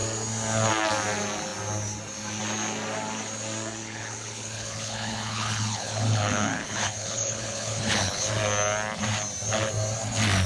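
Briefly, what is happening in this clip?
Align T-Rex 470LT electric RC helicopter flying, its rotor head governed at about 3200 rpm: a steady low rotor buzz under a thin high whine from the motor and tail rotor, swelling and fading as the helicopter moves around.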